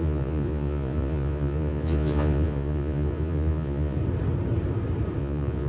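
Steady running rumble of an electric regional train, heard from inside the driver's cab, with traction off while the train brakes gently. A faint whine sits over the rumble, and a few light clicks come about one and a half to two and a half seconds in.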